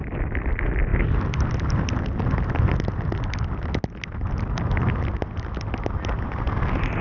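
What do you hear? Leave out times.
Heavy wind buffeting the microphone of a small open boat running fast through rough chop in the rain, with many sharp ticks of raindrops and spray striking the camera.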